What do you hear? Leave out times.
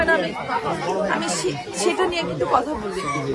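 Several voices talking over one another in close-up chatter.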